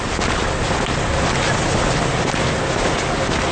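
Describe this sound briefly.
Footsteps on asphalt, walking at a steady pace.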